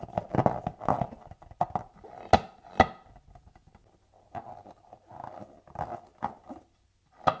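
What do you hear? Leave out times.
Hands squeezing and rubbing a long taut latex balloon, its rubber squeaking in a quick, irregular string of short squeaks, with a couple of brief pauses.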